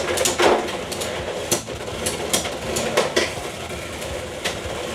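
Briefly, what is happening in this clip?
Beyblade X spinning tops whirring and clashing in a plastic stadium, a steady hiss of spinning under a fast, irregular run of sharp clacks as the tops hit each other and the stadium wall.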